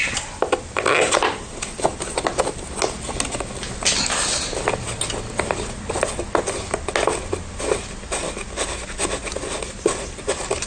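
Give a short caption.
Irregular clicks, knocks and scraping of a hard plastic cover on a small lawn mower engine being handled and worked at because it sticks.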